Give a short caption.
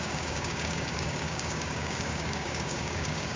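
Food frying in hot oil.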